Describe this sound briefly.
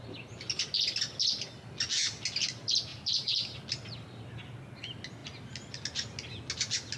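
Small songbirds chirping.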